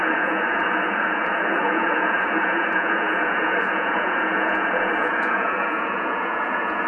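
Steady static hiss from an Alinco DX-70 transceiver's speaker, receiving CB channel 13 (27.110 MHz) in upper sideband with no station talking. The hiss is cut off above and below the voice range of the sideband receiver.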